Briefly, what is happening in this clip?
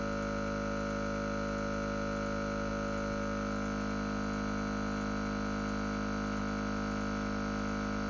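Small battery-powered electric air compressor running steadily with a constant hum as it pumps up its air tank, building pressure toward its 100 psi pressure-switch cutoff.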